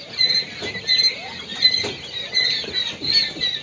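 A brood of quail chicks peeping: many short, high chirps, several a second, overlapping.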